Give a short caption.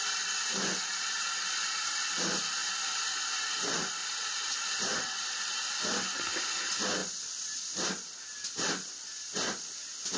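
Steam locomotive 'Foxcote Manor', a GWR Manor class two-cylinder 4-6-0, working a train. Steam hisses steadily throughout.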